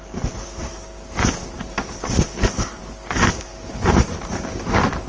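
Handheld whiteboard eraser wiping across a whiteboard in a series of irregular short strokes, with one sharp knock about two and a half seconds in.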